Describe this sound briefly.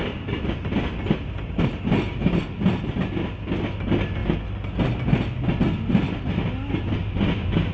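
Freight cars (covered hoppers and open-top hoppers) of a Norfolk Southern local rolling past as the train is shoved backwards, steel wheels clattering over rail joints in a dense, irregular run of clicks over a steady low rumble.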